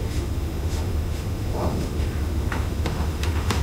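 Dry-erase marker writing on a whiteboard: a run of short, irregular strokes and scratches as letters and figures are drawn.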